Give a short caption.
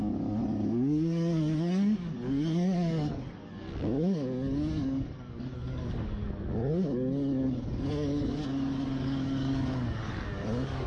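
Yamaha motocross bike's engine being ridden hard, its pitch revving up and dropping back again and again with the throttle through the course.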